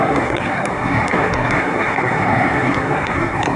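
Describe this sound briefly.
Thundercat inflatable racing boat running fast through swell: outboard motor under a heavy rush of wind and water, with frequent sharp slaps as the hull hits the waves.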